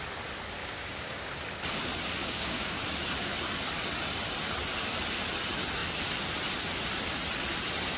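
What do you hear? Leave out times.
Water rushing over low waterfall cascades and rapids on rock ledges, a steady loud roar. Its loudness jumps up or down abruptly a few times.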